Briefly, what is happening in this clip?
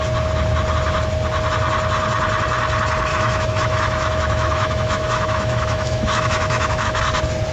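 A drawing tool rubbed back and forth on paper in many short scratchy strokes, blending the shading on a drawn face.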